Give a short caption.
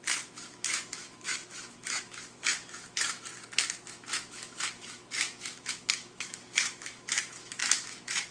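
Hand pepper mill being twisted to grind peppercorns.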